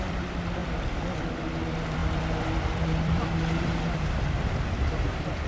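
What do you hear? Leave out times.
Small waves washing over a rocky shore.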